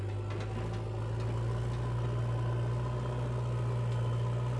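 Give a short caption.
JCB 3DX Eco backhoe loader's diesel engine running steadily as the machine works, with a strong low hum.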